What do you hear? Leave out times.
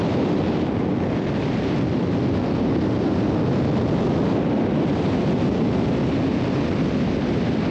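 Yamaha FZ1's inline-four engine pulling at speed, with heavy wind rush over a bike-mounted microphone. The engine note sinks slowly over most of the run.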